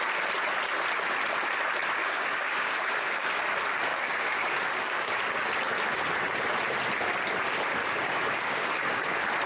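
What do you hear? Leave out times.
Audience giving a long, steady round of applause.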